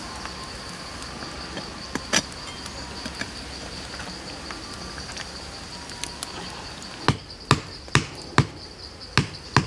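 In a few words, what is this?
hammer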